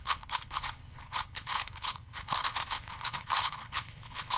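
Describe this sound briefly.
ShengShou Wind 5x5x5 speed cube being turned by hand: a continuous run of quick, irregular plastic clicks and clacks as its layers rotate. These are the first turns on the brand-new puzzle, straight out of the box.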